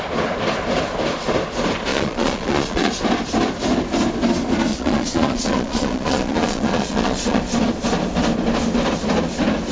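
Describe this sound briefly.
Steam locomotives LMS 4F 44422 and 3F 47324 double-heading under steam, their chimney exhaust beating in a quick, even rhythm.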